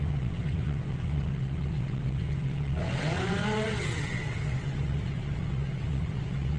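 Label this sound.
engine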